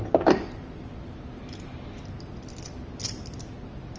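A few faint, light metallic clicks as the small brass cylinder of a Miwa DS wafer lock is handled and a thin tool is brought to its keyway, the loudest cluster near the end.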